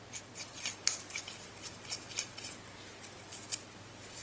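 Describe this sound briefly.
A CO2 inflator head and cartridge being handled and threaded onto a bicycle tyre's Presta valve with gloved hands: a run of small, irregular metallic clicks and ticks, with rubbing and scraping between them.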